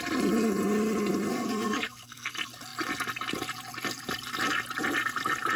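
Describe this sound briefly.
1986 American Standard Cadet toilet flushing, heard from inside the bowl.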